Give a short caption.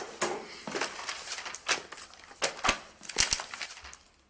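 Papers and notebooks spilling onto a hard floor.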